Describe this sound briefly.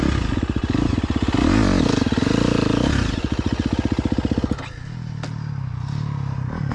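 Dirt bike engine revving up and down as the bike works over rough ground, with clatter and scraping from the trail.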